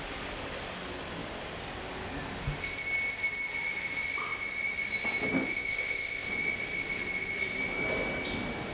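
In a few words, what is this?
altar bell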